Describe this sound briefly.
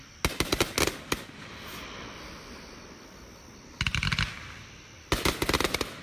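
Fireworks going off in four quick volleys of rapid, crackling pops.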